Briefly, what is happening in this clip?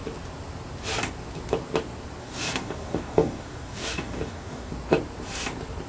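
Hand screwdriver driving a screw with a metal finishing washer into a painted panel.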